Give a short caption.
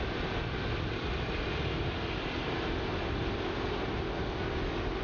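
Two QUBE VL-class diesel-electric locomotives (VL360 and VL356) hauling a long steel freight train at speed, with a steady low rumble.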